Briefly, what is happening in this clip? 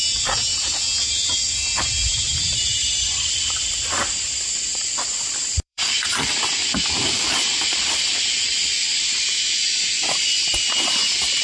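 Steady high-pitched chorus of insects, with scattered faint clicks and knocks.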